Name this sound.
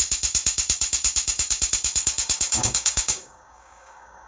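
gas stove igniter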